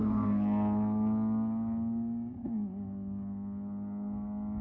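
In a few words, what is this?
car engine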